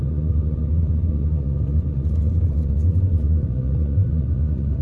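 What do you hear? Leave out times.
Cabin noise of a jet airliner landing and rolling out on the runway with its spoilers up.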